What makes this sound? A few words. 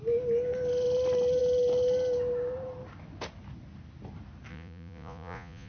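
humming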